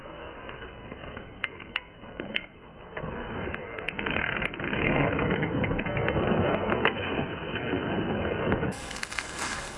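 Spinning reel cranked through a lure retrieve, its gears whirring and clicking, heard slowed down and dull until about eight and a half seconds in, when it turns brighter at normal speed.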